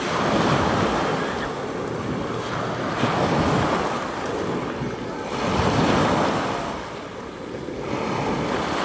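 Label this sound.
sea waves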